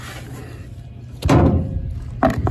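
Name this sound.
rag and knocks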